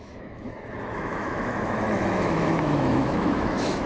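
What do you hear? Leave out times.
A car approaching along the road and passing close by.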